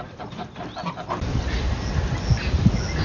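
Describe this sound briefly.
Farm poultry calling.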